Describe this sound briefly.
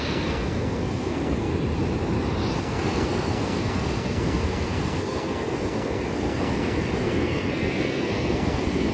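Ocean surf breaking on a sandy beach.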